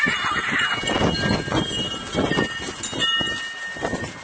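Two cats fighting on grass: a yowl trailing off in the first second, then the scuffling and thrashing of their bodies against the grass and a shrub. Faint ringing tones run underneath.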